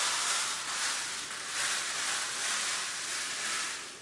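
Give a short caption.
Loud hiss of a grease fire burning in a frying pan on a stovetop.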